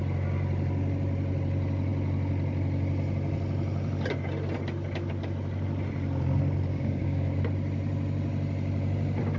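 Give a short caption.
Diesel engines of a JCB 3DX backhoe loader and a tractor running steadily while the backhoe digs and loads soil, with a few sharp knocks.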